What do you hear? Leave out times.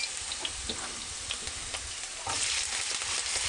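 Hash brown potatoes frying in hot grease.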